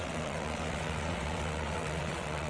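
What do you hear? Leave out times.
Steady low mechanical hum over a constant background hiss: the ambience of a railway station platform with trains standing.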